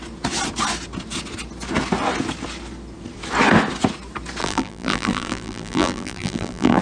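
Nylon fabric of a Milwaukee PACKOUT 15-inch tool bag rustling as its top flaps and handles are handled, with two sharper, louder sounds: one about three and a half seconds in and a smaller one near the end.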